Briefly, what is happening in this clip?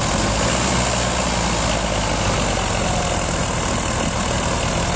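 Diesel tractor engines and a backhoe loader's engine running hard under heavy load, straining together to pull a fully loaded trolley free of soft mud. Loud and steady throughout.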